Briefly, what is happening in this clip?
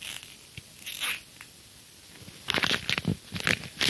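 Handling noise from the phone doing the recording.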